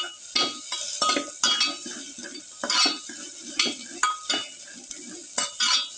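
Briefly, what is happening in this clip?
Garlic cloves and sliced onions sizzling in oil in a pan while a slotted spatula stirs and scrapes them, making frequent irregular scrapes against the pan over a steady sizzle.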